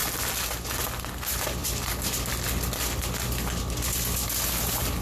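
Aluminum foil crinkling and crackling in irregular bursts as hands fold and crimp the end of a foil-wrapped rack of pork spare ribs. A steady low hum runs underneath.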